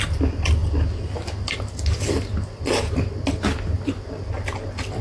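Close-up mouth sounds of a ripe mango slice being bitten and sucked: irregular wet smacks and clicks, with one louder wet burst about three seconds in.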